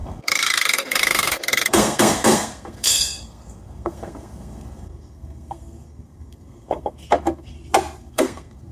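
Hand file scraping the edge of a hole in the bottom of a breaker panel box, widening it to take a conduit adapter. There is about a second of rapid rasping, then several separate strokes, and a few sharp clicks and taps near the end.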